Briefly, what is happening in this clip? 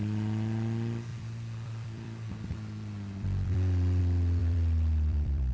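Engine of a KTM X-Bow, an Audi 2.0-litre turbocharged four-cylinder, heard from the open cockpit while driving: steady pulls broken by short drops in loudness.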